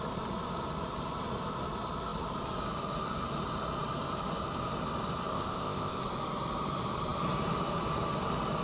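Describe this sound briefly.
Propane weed-burner torch running steadily: a loud, even hiss with a faint steady whistle, aimed into a pile of wet brush to get it burning.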